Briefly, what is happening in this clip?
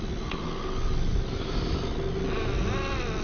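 Steady low rumble of the boat's idling engine while a fish is played on a multiplier reel.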